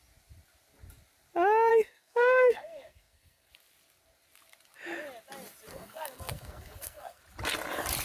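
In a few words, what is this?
water spray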